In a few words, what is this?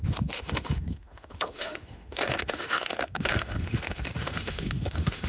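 food pouch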